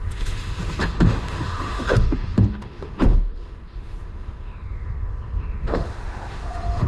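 Ford F-150 power-deployable running board (auto step) working: a small electric motor whines as the step moves, with two sharp clunks a couple of seconds apart and a second, falling motor whine near the end.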